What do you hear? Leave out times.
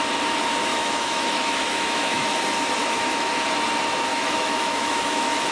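Electric shop fan running: a steady rush of air with one constant tone through it.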